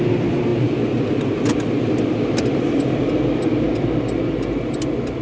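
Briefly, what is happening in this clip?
Car driving slowly, heard from inside the cabin: a steady engine and road rumble that fades as the car slows to a crawl.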